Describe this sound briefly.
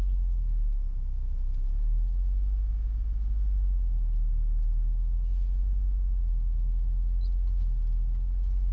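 Peugeot 406 on the move: a steady low rumble of engine and road noise.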